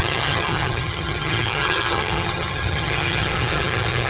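Land Rover Discovery engine running low and steady as the vehicle creeps through deep mud ruts, with two brief hissing swells about half a second and two seconds in.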